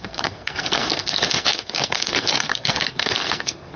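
A plastic snack bag crinkling and crackling as it is handled and opened, with the rustling thinning out near the end.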